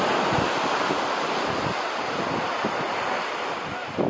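Surf breaking and washing up a sandy beach, loudest at the start and slowly easing off.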